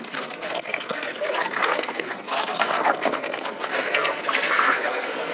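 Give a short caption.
Heavy surf breaking and gusty wind on the microphone, the loudness rising and falling unevenly, with scattered voices of a crowd in the background.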